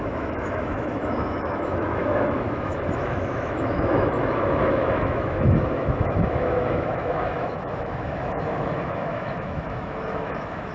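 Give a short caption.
Airbus A330-900's Rolls-Royce Trent 7000 turbofans on final approach at low thrust: a steady jet rumble with a whine that slowly falls in pitch as the airliner passes.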